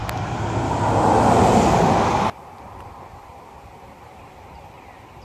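A passing vehicle: a rush of noise with a low hum that swells for about two seconds and then cuts off suddenly, leaving faint outdoor background.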